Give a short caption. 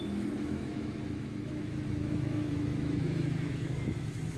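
A motor vehicle's engine running steadily with a low drone.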